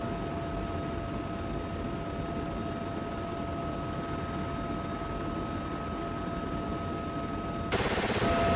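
Steady helicopter noise heard from inside the cabin with the door open, a constant high whine over the engine and rotor noise. About seven and a half seconds in, a door-mounted machine gun opens fire in a long, dense burst that is much louder.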